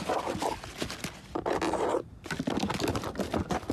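Hand rummaging through a plastic Milwaukee Packout toolbox: irregular clicks and knocks of hard plastic cases shifting, mixed with the rustle of paper and packaging.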